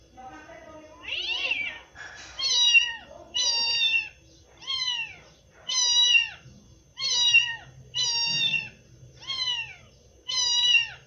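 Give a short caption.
Cat meowing over and over in high-pitched meows.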